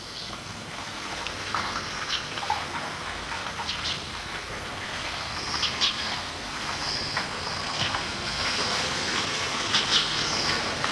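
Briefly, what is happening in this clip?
Small birds chirping and whistling again and again over a steady rush of running water. The water grows gradually louder.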